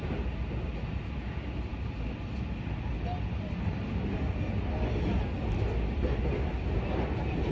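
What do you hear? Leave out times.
Keihan Railway train running at speed, heard from inside the passenger car.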